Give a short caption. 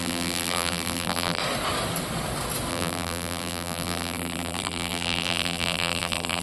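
A SANY SY225 hydraulic excavator's diesel engine running under load while it digs and swings, with broken rock clattering into the steel body of a dump truck at times.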